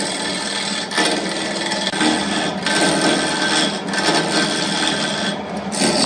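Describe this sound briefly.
Wood lathe spinning a large wooden blank while a hand-held turning tool cuts into it: a steady, rough scraping hiss of wood being peeled away as shavings.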